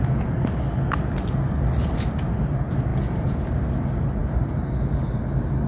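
Steady low outdoor background rumble, with a cluster of short crackles about one and a half to two and a half seconds in.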